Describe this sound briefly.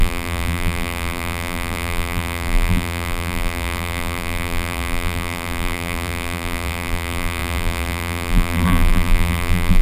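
Angler kayak moving on slow river water: water washing against the hull.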